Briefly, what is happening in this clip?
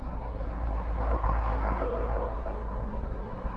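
Wind and road noise of a moving motorcycle on the rider's camera microphone: a steady low rumble.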